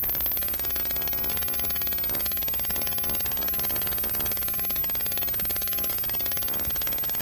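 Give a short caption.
Steady mechanical run noise of a home-movie film projector: an even hiss with a fast, fine clatter and a faint low hum, unchanging throughout.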